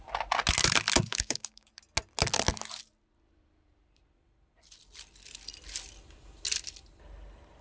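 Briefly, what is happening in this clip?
A car tyre rolls over and crushes small plastic toys, plastic bags of water beads and plastic jelly cups. This gives series of sharp cracks, crunches and pops in several separate bursts, with short quiet gaps between them.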